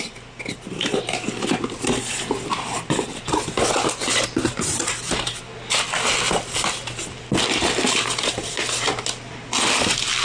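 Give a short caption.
Cardboard box being opened and unpacked by hand: flaps scraping and rustling, plastic wrapping crinkling, and irregular knocks of metal and plastic parts against the cardboard. A faint steady low hum lies underneath.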